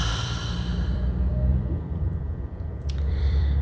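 A woman's deep exhale out through the mouth, a breathy sigh that fades away over the first second or so: the release of a deep breath in a breathing exercise. A single small click about three seconds in.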